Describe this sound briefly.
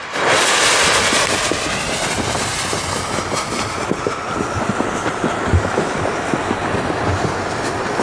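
Funke Kolpo 45 Spezial salute firework.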